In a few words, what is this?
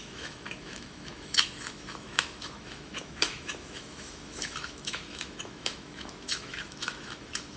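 chewing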